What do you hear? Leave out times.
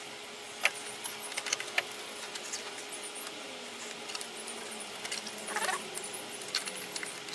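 Hand work in a car's engine bay: scattered small clicks, clinks and squeaky scrapes of tools and plastic parts, over a faint steady hum.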